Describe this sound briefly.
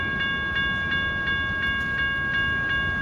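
Railroad grade-crossing warning bell ringing steadily while the gate arms rise after the train has cleared, over a continuous low rumble.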